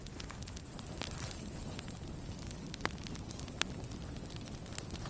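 Campfire crackling: irregular sharp pops and snaps over a low steady rumble.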